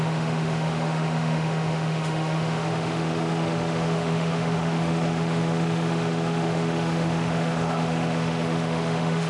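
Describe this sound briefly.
Transistorized variable-speed Rotobroil box fan running steadily: an even rush of air over a constant low motor hum.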